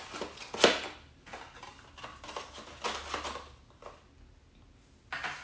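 Hands handling a cardboard product box and the parts in its tray: a run of light knocks, rustles and scrapes, the sharpest a little under a second in.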